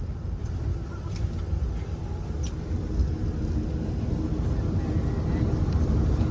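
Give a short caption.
Cabin noise inside a Boeing 737-500 around landing: a steady rumble of its CFM56 engines and airflow.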